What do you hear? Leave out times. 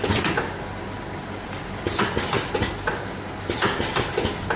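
Automatic bottle filling and capping line running, with plastic bottles clattering and knocking along the conveyor in irregular, closely spaced bursts over a steady machine noise.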